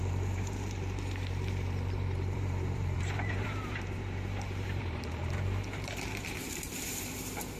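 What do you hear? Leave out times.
JCB 3DX backhoe loader's diesel engine running steadily while its backhoe bucket digs into stony soil.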